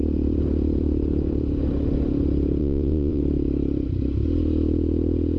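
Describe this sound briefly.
Motorcycle engine running steadily while riding along a dirt road, heard from on the bike.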